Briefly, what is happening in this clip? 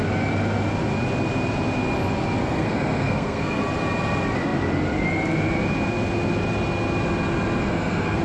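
John Deere 9520RX tracked tractor's diesel engine running steadily while pulling a grain cart.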